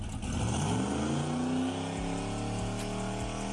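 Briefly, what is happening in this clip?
Turbocharged 5.3-litre V8 engine making a dyno pull.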